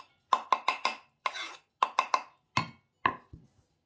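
Kitchen knife knocking and scraping on a wooden cutting board, about ten quick strokes, as chopped chillies are pushed off the board into a bowl.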